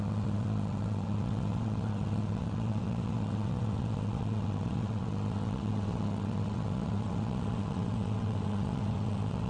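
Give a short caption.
Cessna 182's six-cylinder piston engine and propeller droning steadily in flight, heard from inside the cabin.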